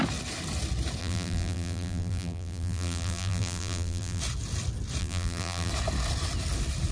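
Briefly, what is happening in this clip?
Kitchen handling sounds: a string of small clicks and knocks.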